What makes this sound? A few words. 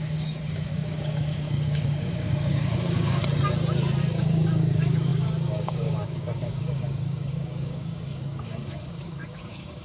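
engine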